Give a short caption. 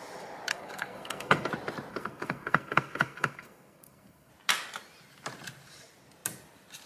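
Light clicks and taps of hands handling the opened plastic housing and circuit boards of a portable video magnifier, scattered through.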